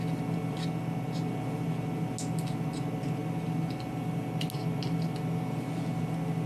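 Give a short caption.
A steady low hum, with faint scattered clicks and rustles from fingers handling and peeling back the cut, leathery shell of a ball python egg.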